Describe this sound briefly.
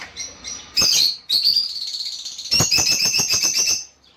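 Lovebirds chattering.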